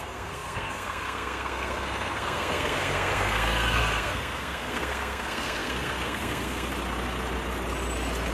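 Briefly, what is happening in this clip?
Garbage truck's diesel engine running low and steady.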